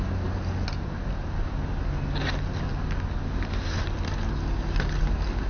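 Coconut palm leaflets rustling and crackling in short, scattered bursts as they are handled and plaited by hand, over a steady low hum.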